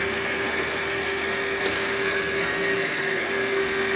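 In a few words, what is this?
soft-serve maker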